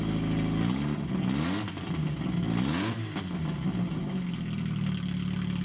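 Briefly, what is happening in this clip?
A VW Golf Mk1's 2.0 8V four-cylinder engine running with no exhaust fitted, so it sounds loud and raw.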